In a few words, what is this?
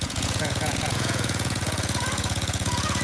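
engine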